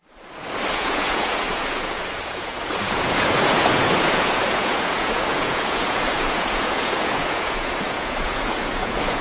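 Ocean surf washing onto a beach, a steady rushing that fades in after a moment of silence, with one larger wave swelling about three and a half seconds in.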